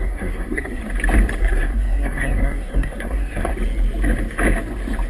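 Wind buffeting the microphone with a constant low rumble, over choppy river water slapping and splashing irregularly against a small boat's hull.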